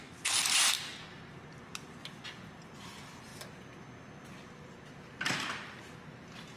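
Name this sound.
impact wrench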